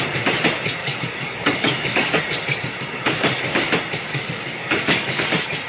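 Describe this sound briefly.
A train of tank wagons rolling past, the wheels clicking over rail joints in repeated clusters of clicks over a steady rolling rumble.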